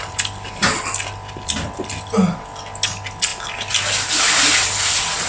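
Eating seafood by hand: scattered small clicks and cracks of crab and shrimp shells being broken and pulled apart, with chewing. A short hum of a voice comes at the start, and a rushing hiss rises about three and a half seconds in and lasts over a second.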